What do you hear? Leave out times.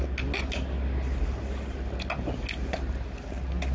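A person licking the top of a frozen ice cream Blizzard: faint scattered mouth clicks, about ten in all, over a steady low hum.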